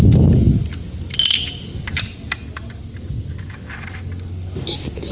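Small hard plastic LEGO pieces clicking and clattering on a tile floor as they are handled, with a ringing clink about one and a half seconds in. A short low rumble comes in the first second.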